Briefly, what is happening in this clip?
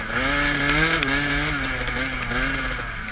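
KTM 125 SX two-stroke dirt bike engine heard from the rider's helmet, revving up and dropping back again and again.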